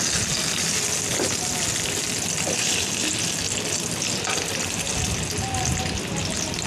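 Two whole tilapia shallow-frying in oil in a frying pan, sizzling steadily with a fine crackle, the fish already fried through on both sides.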